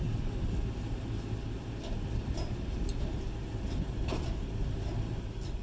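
Steady low hum of the running Toyota Sequoia, with a few scattered clicks from the trailer's tongue jack as it is cranked to lower the camper's weight onto the hitch.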